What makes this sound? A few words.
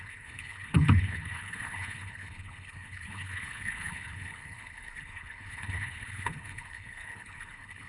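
water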